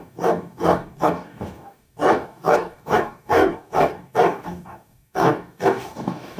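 Graphite pencil scratching on drawing paper in short, quick repeated strokes, about two to three a second, as an ellipse is sketched. The strokes pause briefly about one and a half seconds in and again about five seconds in.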